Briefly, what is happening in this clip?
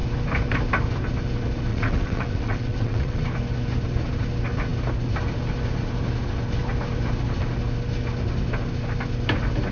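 Commercial stacked tumble dryers running: a steady motor and fan hum with a low rumble, and frequent irregular light clicks and taps from the load tumbling in the drum.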